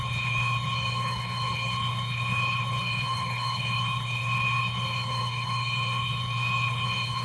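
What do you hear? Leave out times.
Hot-air rework station's blower running steadily through a large nozzle while it heats a BGA chip to reflow its solder: an even whine over a low hum.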